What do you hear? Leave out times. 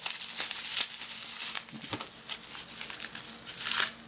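Bubble wrap crinkling and rustling continuously in the hands as a phone wrapped in it is unwrapped, with many sharp crackles.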